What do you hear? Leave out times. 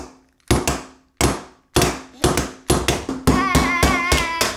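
About twenty sharp, hard knocks as hand tools strike the hard plastic shell of a Sphero 2.0 robot ball, some in quick runs and some spaced out.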